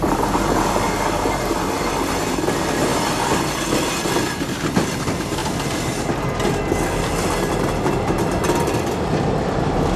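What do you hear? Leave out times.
Diesel-hauled freight train rolling past: the locomotive's engine rumble and steel wheels running over the rails.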